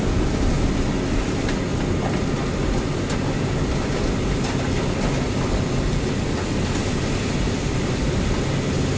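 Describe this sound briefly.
Inside the cab of a Mitsubishi Fuso truck driving in heavy rain: a steady hiss of rain and tyres on the wet road over the low running of the diesel engine, with a few louder swishes now and then.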